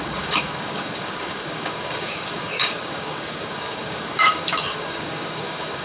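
Four light clinks of a metal spoon and fork against a plate while food is scooped up. The loudest clinks come about two and a half and four seconds in, with near silence between them.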